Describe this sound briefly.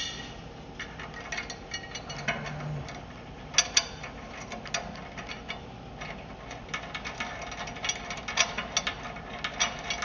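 Ratchet wrench clicking in rapid runs while the bolt of a new mower blade is run down onto the deck spindle, with a few sharper metal clinks and knocks from the tools and blade.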